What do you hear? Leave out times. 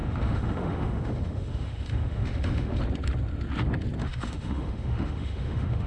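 Canyon Spectral mountain bike riding down a dirt singletrack strewn with dry leaves: wind buffeting the mounted camera's microphone as a heavy rumble, over the rough noise of tyres rolling on dirt and leaves.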